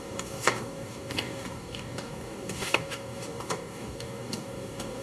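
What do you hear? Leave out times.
Tarot cards being dealt one at a time onto a cloth-covered table.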